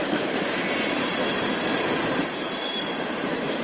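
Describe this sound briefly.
Freight train's tank cars rolling past close by: a steady rush of steel wheels on rail with clatter over the joints.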